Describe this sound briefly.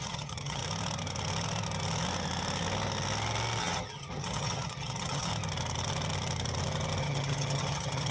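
Supercharged engine of a super modified two-wheel-drive pulling truck at full throttle dragging the weight-transfer sled, its engine speed rising and wavering up and down.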